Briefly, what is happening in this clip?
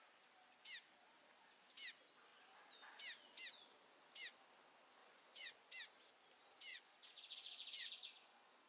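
Double-collared seedeater fledgling calling over and over.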